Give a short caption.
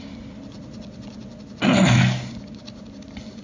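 Ballpoint pen scratching on drawing paper in short shading strokes.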